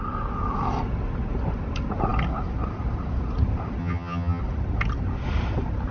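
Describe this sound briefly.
A man sipping a hot drink from a paper cup and tasting it: faint sips and several small mouth clicks, over a low steady rumble.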